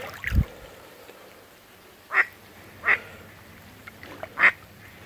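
A duck quacking: about five short, single quacks spaced a second or so apart, with a low thump near the start.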